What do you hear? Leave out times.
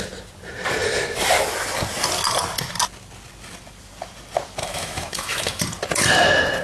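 Vinyl lino sheet being worked and trimmed with a utility knife: irregular scraping, crinkling and cutting sounds with a few sharp knocks.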